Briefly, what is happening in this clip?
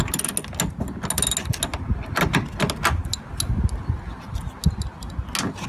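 Ratchet wrench with a 10 mm socket clicking in short irregular runs while loosening the nuts on a car door mirror's mounting bolts, with scraping and knocking of metal tools against the door.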